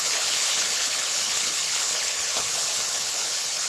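Diced potatoes, peas and chopped tomatoes sizzling steadily in hot oil in an iron kadhai as they roast.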